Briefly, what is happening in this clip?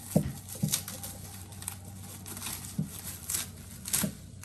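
Plastic cling wrap crinkling and crackling in irregular bursts as it is peeled off a block of blue cheese.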